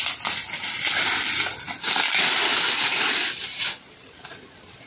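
Dry rustling and crinkling with small crackles, strongest about two seconds in and dying away after about four seconds.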